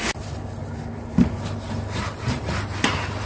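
Sponge rubbing and scrubbing on a car's interior door trim panel, with one short thump a little under one and a half seconds in.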